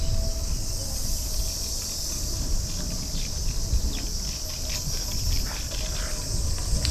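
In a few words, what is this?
cicada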